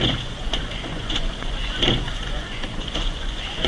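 A racing rowing eight under way at about 32 strokes a minute, three strokes in all. Each stroke gives a thump of oars and oarlocks at the catch and a rush of water along the hull, over steady wind and water hiss. This is the 'silent' stretch of a race piece, so the coxswain makes no calls.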